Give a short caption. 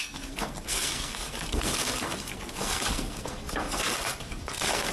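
Footsteps crunching and crackling over rubble and dry debris, a string of irregular snaps and crunches as people walk through the wreckage.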